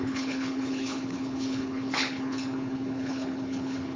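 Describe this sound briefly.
Plastic food containers and bags being handled, with a few sharp knocks and clatters, over a steady low hum.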